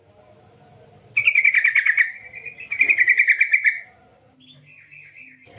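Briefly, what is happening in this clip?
Yellow-vented bulbul singing.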